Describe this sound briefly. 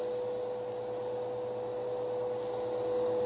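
Upright vacuum cleaner running with a steady whine.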